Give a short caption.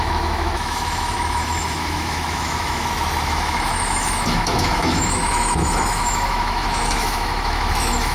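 Front-loader garbage truck's diesel engine running with a steady high whine while its forks work a steel dumpster.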